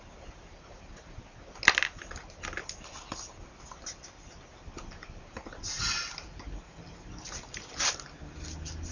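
Stiff folded-paper model pistol parts handled and fitted together: scattered paper rustles and taps, the sharpest about one and a half seconds in, and a longer paper swish around five and a half seconds in as the paper magazine slides into the grip.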